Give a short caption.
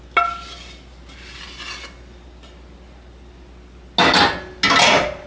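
A spatula scraping thick peanut butter fudge out of a heavy enamelled cast-iron pot in short strokes.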